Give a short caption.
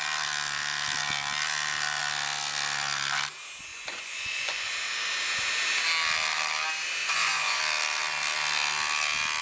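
Dremel rotary tool running at high speed with a sanding drum, grinding down cured Flex-Tec HV epoxy filler on a wooden window sash.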